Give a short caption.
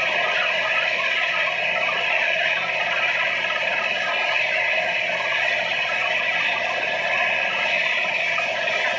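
Black Hawk helicopter running on the ground after landing, turbines and main rotor turning with a steady, unbroken mechanical noise.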